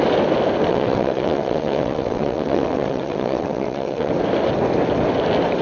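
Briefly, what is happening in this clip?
Mountain bike descending a dirt singletrack.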